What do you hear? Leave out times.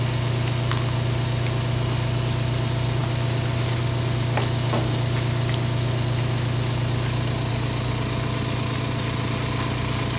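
Electric vacuum pump running with a steady, even hum, drawing the air out of a vacuum bag over a carbon fiber tube layup.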